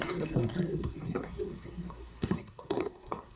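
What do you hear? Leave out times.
Rain water dripping and splashing, with many irregular sharp clicks and knocks.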